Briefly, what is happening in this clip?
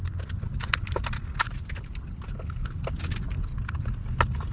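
Irregular light clicks and taps from hands handling small plastic parts and wiring at a motorcycle's handlebar, over a steady low hum.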